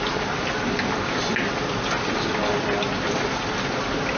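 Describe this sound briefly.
Pumpkin stew simmering in a pot on low heat, a steady crackle of small pops and spatters. A wooden spoon stirs it.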